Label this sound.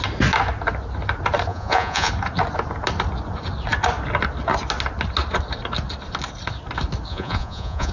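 metal parts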